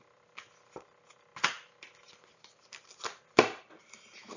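Tarot cards being handled and shuffled: a few separate card snaps and slaps, the loudest about three and a half seconds in, then quicker riffling near the end.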